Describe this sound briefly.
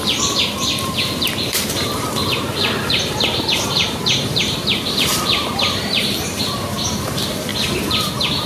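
A chorus of insects calling.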